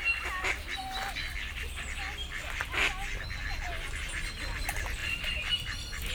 Morasko, close to Campus UAM, Moraskie ponds - teenager ducks
(binaural) many different birds sharing space around the pond. a group of young ducks running right by my feet. as usual plenty of people resting at the pond, walking around, feeding the birds.